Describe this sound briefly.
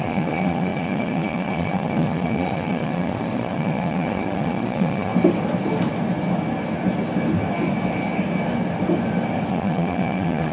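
Cabin noise inside a Mark 4 coach of an InterCity 225 train running at speed: a steady rumble of the wheels on the track with a thin steady whine over it, and occasional faint clicks.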